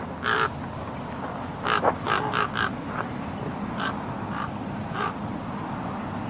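Common ravens calling in flight: about ten short calls, with a quick run of five about two to three seconds in, then a few single calls that stop after about five seconds.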